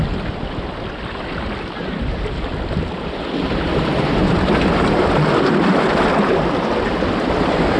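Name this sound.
sea waves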